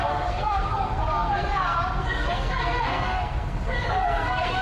Control Yuan, Taipei - labor protests
labor protests, Sony PCM D50 + Soundman OKM II
中正區 (Zhongzheng), 台北市 (Taipei City), 中華民國, May 2012